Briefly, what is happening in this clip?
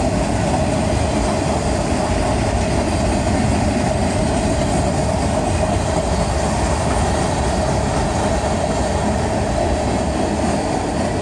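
Freight train cars rolling past: a steady rumble and clatter of steel wheels on the rails.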